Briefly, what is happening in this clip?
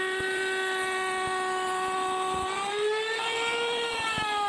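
Compact trim router rounding over the edge of a pine (palochina) board: a steady high motor whine that drops in pitch while the bit is cutting.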